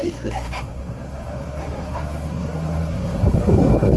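A short laugh, then the low steady hum of a pickup truck heard from inside the cab. About three and a half seconds in, a loud rumbling rush of wind on the microphone sets in at the open window.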